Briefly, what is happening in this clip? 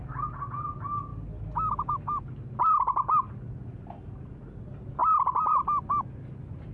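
Zebra dove (perkutut) cooing.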